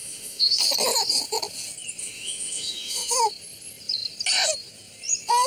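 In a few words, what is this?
children, birds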